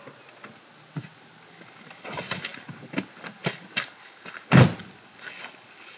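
A car door, on a BMW SUV, slammed shut with one heavy thud about four and a half seconds in. Before it come a few soft knocks and rustles as someone climbs out of the driver's seat.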